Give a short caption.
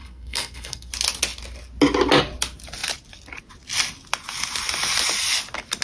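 Small plastic bag of diamond-painting drills crinkling as it is snipped open with scissors and handled.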